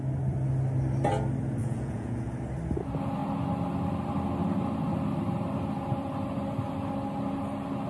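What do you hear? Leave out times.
Stick arc welding on steel.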